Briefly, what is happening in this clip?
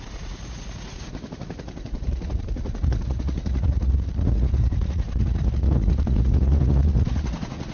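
CH-47 Chinook helicopters outside.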